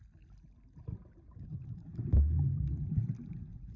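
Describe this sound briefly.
Muffled underwater sound of water moving around a swimmer's camera.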